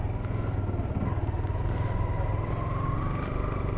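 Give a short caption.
Yamaha sport motorcycle's engine running at low speed, heard from on the bike.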